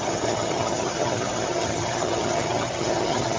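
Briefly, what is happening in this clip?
Aquarium pump or filter running: a steady low hum with an even hiss of moving water.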